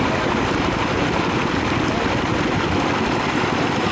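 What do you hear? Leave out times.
Steady outdoor wind noise, with uneven low rumbling from wind buffeting the microphone.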